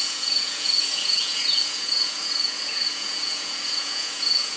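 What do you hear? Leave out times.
Insect chirping in a steady run of short, high-pitched pulses at an even rate, faint against quiet open-air background noise.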